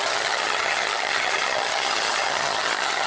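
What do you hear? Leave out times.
Container freight train's wagons rolling past close by: a steady, loud noise of steel wheels running on the rails, with a faint high wheel squeal coming and going.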